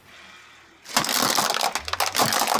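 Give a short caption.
A car tyre rolls over and crushes objects one after another, among them a bundle of coloured pencils and a watermelon.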